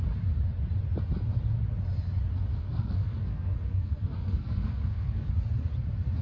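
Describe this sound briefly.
Double-stack intermodal freight train rolling past at a distance: a steady low rumble of the container cars on the rails.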